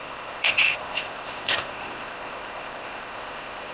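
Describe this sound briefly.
Sharp metal clinks of a small hex key against the screws and metal case of a model glow engine as the timing cover screws are driven in.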